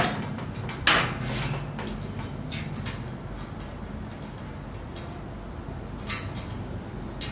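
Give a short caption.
Metal parts of a CNC router's leg stand knocking and clinking as they are handled and fitted by hand.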